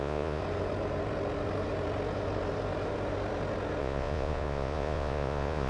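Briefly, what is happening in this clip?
Bobcat skid-steer loader's diesel engine running steadily while its hydraulic auger attachment drills a post hole.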